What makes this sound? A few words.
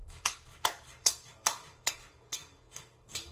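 clapping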